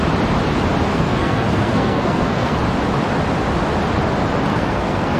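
Ocean surf and wind, a steady even rush with no single wave standing out.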